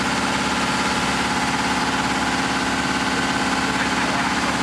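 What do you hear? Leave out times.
Hahn fire engine's engine running steadily while it drives the fire pump, drafting water and throwing a stream of water.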